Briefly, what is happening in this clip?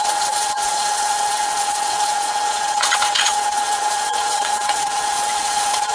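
Ground beef simmering in broth and butter and bacon frying in skillets, a steady sizzling hiss with a thin steady whine underneath.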